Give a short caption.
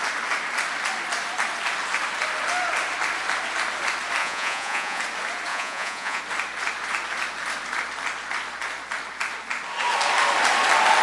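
Audience applauding steadily.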